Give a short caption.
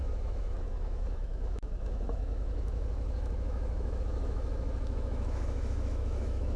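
Harley-Davidson Ultra Limited's V-twin engine running steadily as the motorcycle is ridden.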